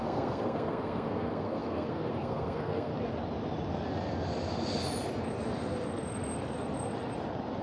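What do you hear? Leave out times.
Steady city street noise of passing traffic.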